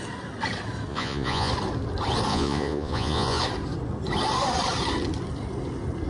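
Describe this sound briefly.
Axial Capra RC rock crawler, driven by a Hobbywing Fusion 1800kv brushless motor, crawling over rocks and gravel: the motor and drivetrain whine in short spurts as the throttle is blipped.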